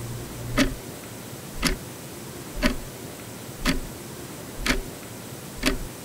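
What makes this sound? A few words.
clock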